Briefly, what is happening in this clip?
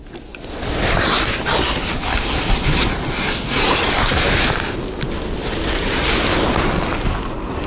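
18 V cordless drill-driver driving a screw through a plastic gutter bracket into the timber fascia.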